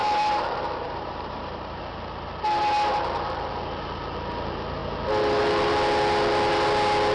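Five-chime air horn on a GE ES44DC diesel locomotive sounding the grade-crossing signal, several notes at once: a long blast ends about half a second in, a short blast comes near three seconds, and another long blast starts about five seconds in and holds. The approaching freight train's low rumble runs underneath.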